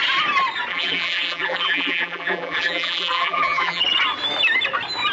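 Many birds squawking and calling over one another in a dense, loud, overlapping chorus of rising and falling cries.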